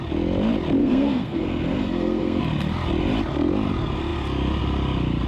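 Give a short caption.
2013 KTM 250 XC-F's single-cylinder four-stroke engine under way, revving up and down without a break as it is ridden. Scattered knocks and clatter sound over it.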